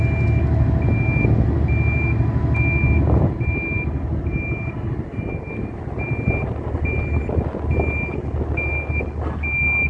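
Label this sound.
travel lift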